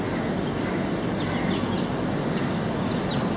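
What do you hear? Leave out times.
Birds chirping now and then over a steady outdoor background noise.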